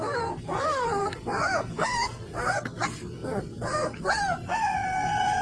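A puppy howling: a string of short yelping calls that rise and fall in pitch, about two a second, then one long held howl starting near the end.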